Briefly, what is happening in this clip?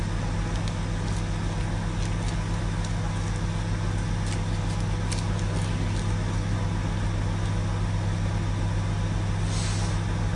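Steady low electrical hum of a running kitchen appliance.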